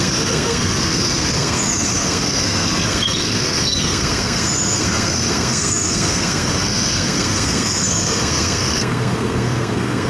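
Rainforest insects keep up a steady high-pitched chorus, with a few short bird chirps in the first half. The insect chorus cuts off abruptly about nine seconds in.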